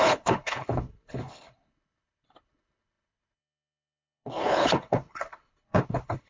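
Sliding paper trimmer's cutting head pushed along its rail through metallic mirror card, twice, each stroke ending in a sharp knock. A few light clicks and taps follow as the trimmed card is handled.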